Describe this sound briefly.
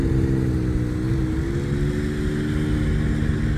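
An engine running steadily, its pitch sagging and recovering slightly a couple of times.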